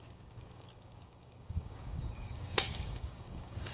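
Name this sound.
airsoft gun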